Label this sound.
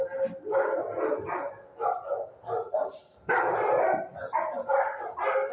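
dog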